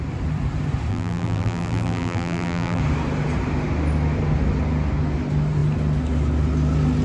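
Road traffic with a motor vehicle engine running close by: a steady low hum that grows gradually louder.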